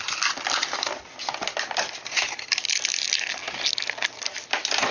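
Plastic action-figure packaging crinkling and clicking as it is handled and opened, a dense irregular crackle of small sharp clicks that eases off briefly about a second in.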